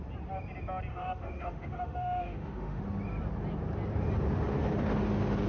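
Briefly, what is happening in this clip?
A bus driving past at close range.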